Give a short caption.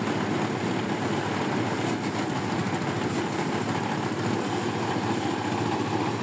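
Small diesel engine driving a paddy thresher by belt, the thresher drum beating the grain from rice stalks fed into it.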